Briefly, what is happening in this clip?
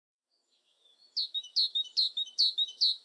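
A tit singing.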